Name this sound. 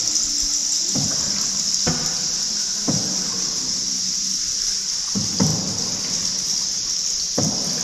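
paddle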